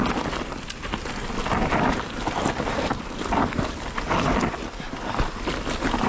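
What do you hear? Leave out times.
Mountain bike riding down a dirt forest trail, heard from a rider-mounted camera: tyres running over loose dirt with constant rattling and knocking from the bike, and wind rumbling on the microphone.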